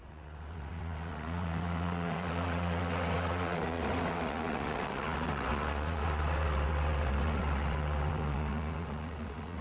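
Utility bucket truck's engine running as it drives slowly past close by. The low rumble builds from about half a second in, is loudest around seven or seven and a half seconds in, then fades away near the end.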